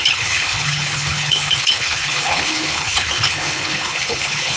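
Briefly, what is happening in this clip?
Ham pieces frying in a nonstick frying pan.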